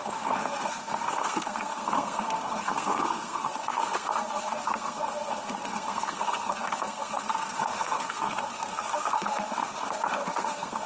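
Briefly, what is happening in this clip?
Water rushing and splashing along the hull of a sailboat under sail, with a steady, uneven hiss and crackle of wash and wind.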